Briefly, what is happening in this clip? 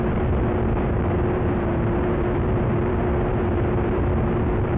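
Snowmobile driving at a steady cruising speed: a constant engine drone that holds one pitch, over a loud, even rushing noise, with no revving or let-up.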